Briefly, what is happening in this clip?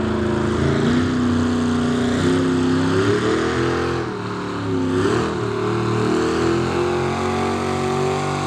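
Modified pulling tractor's carbureted V8 with open header stacks running hard under load as it drags a weight-transfer sled, its pitch rising and falling as the throttle is worked.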